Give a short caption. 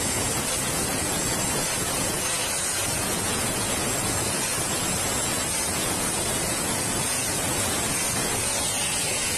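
Angle grinder with an abrasive disc grinding weld beads flush on steel tubing.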